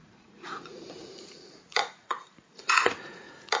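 Handling noise of glass and plastic: a small glass enclosure and a thin wooden stick moved about inside a plastic tub. There are a few short, sharp clicks and taps in the second half.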